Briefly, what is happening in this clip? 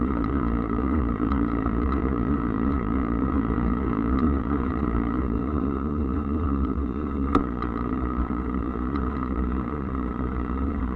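Mountain bike being ridden along a path: a steady rumble of tyres and riding noise.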